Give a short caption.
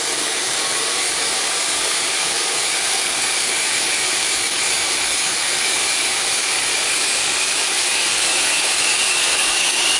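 Behotec J66 model turbojet engine running on a test bench during a calibration run: a loud, steady jet hiss with a high turbine whine.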